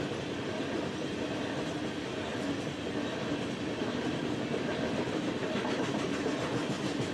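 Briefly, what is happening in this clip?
Loaded coal gondolas of a freight train rolling past steadily, wheels clacking on the rails.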